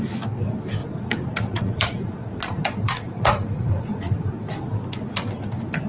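Typing on a computer keyboard: about fifteen irregular keystroke clicks, the loudest a little past halfway, over a low hum.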